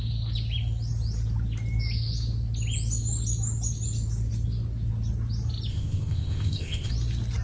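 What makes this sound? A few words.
bird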